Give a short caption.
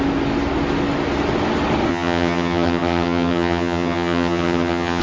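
Volvo B7TL double-decker bus heard from inside the passenger saloon: the engine cooling fan gives a steady hoover-like whine over the engine and road rumble.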